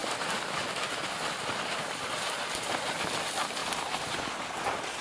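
Dry reeds rustling and crackling against clothing and gear, with footsteps crunching on snow, while walking a narrow path through a frozen reed bed. The sound is a dense, steady crackle full of small ticks.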